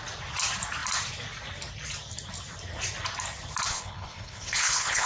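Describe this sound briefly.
Long-tailed macaque biting into and chewing soft, juicy fruit: several sharp, wet smacks.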